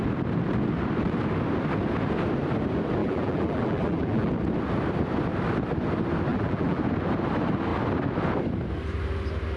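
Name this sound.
wind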